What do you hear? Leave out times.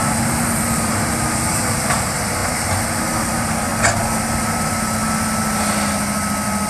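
Hitachi crawler excavator's diesel engine running steadily as the machine works, with a steady whine that shifts in pitch now and then.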